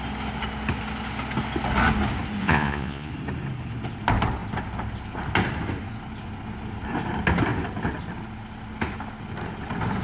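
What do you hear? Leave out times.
Mack LE McNeilus rear loader garbage truck's diesel engine revs up and holds at a steady high speed to drive the packer.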